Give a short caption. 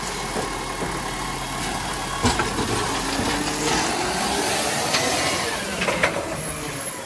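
Side-loader recycling truck's diesel engine running while its automated arm grabs, lifts and lowers wheelie bins. The engine pitch rises and falls as the hydraulics work, and sharp clanks come from the arm and bins several times.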